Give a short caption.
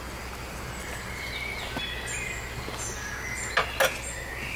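Outdoor garden ambience with scattered birdsong over a steady low background hum.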